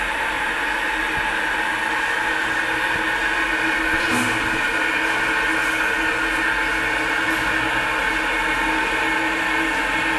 Sound effects > Objects / House appliances
Roca toilet flush filling and vibrating at the end 2
Roca flush filling (recorded 2025)